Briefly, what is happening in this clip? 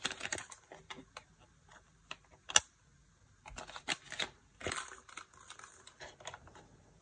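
Kinder Joy egg foil wrapper and a small paper toy wrapper being torn open and crinkled by hand, with sharp plastic clicks from handling the capsule and toy pieces.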